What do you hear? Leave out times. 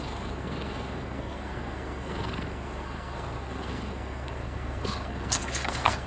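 Domestic cat purring steadily close up while being stroked.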